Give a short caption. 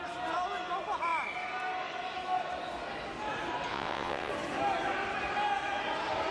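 Many voices talking and shouting at once in a large gym hall.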